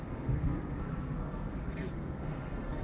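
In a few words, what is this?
car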